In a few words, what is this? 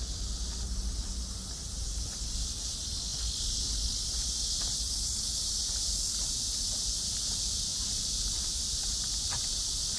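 insects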